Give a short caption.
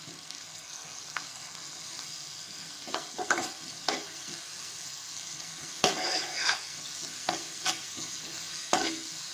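Roasted semolina being stirred into a sizzling onion mixture in a nonstick pan.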